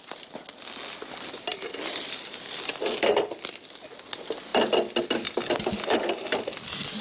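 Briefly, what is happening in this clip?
An egg frying in oil in a pan, giving a steady sizzle, with scattered short clicks.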